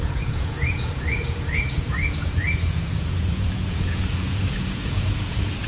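A songbird singing a phrase of five quick, evenly spaced chirps about half a second in, over a steady low background rumble.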